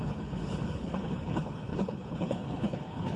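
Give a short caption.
Empty freight flat cars rolling past: a steady rumble of steel wheels on rail with scattered clicks and knocks.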